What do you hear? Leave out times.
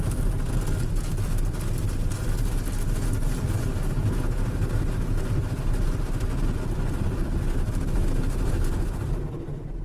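Automatic car wash machine heard from inside the car's cabin: water spray and machinery running against the body and windows in a steady loud wash.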